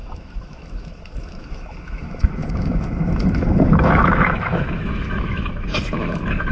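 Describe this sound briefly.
Underwater sound heard through an action camera's housing: a muffled rush of moving water as the diver swims over the reef, with scattered sharp clicks.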